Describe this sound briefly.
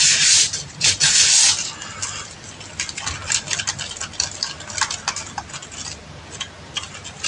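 Light, irregular clicks and taps from small objects being handled on a worktable: cups, bottles and a stirring or spreading tool used in resin work.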